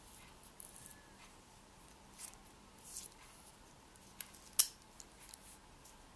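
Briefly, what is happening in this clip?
Scattered small metal clicks and snaps of a Breitling watch's steel folding deployant clasp being worked and fastened on the wrist.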